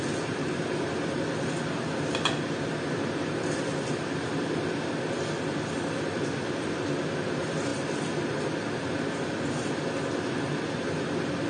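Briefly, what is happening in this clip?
Steady rushing noise of a large aluminium pot of water at a full boil on a gas burner as rice is dropped in.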